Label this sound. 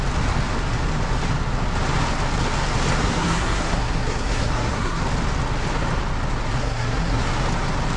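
rain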